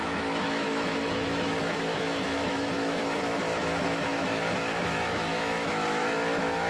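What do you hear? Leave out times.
Holden Commodore V8 held at high revs in a burnout, the rear tyres spinning and smoking on the bitumen. The engine note stays steady.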